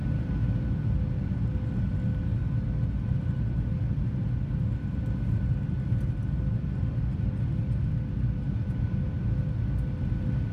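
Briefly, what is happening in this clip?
Jet airliner heard from inside the cabin on final approach.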